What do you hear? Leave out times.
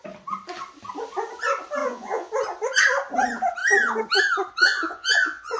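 A litter of young golden retriever puppies crying, many short high-pitched cries overlapping one another with hardly a pause.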